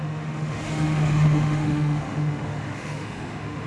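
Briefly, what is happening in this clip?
A motor vehicle passing on the street.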